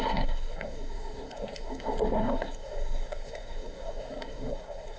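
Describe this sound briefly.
Muffled underwater sound picked up by a diver's camera.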